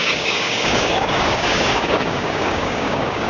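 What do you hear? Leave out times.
Wind blasting the microphone and water rushing past a speedboat running fast across open sea, a loud, dense noise that swells and eases.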